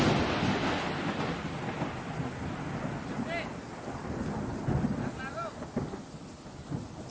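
A thunderclap breaks suddenly and loudly, then rolls on as a rumble that slowly dies away over several seconds, with a few swells along the way.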